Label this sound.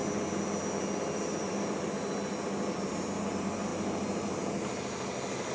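washing machine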